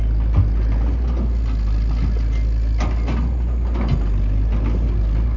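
Tracked excavator's diesel engine running steadily with a low rumble, with a few short knocks of the machine at work. The sound cuts off suddenly just before the end.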